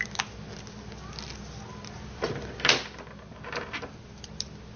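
Desk handling noises: a few sharp small clicks and a short rustle about three seconds in, over a low steady hum.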